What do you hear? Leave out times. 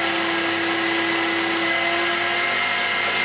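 Vacuum cleaner motor running steadily, starting abruptly, with a strong hum that wavers slightly in pitch and a higher whine above it.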